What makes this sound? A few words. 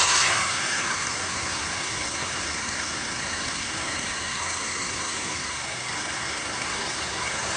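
car engine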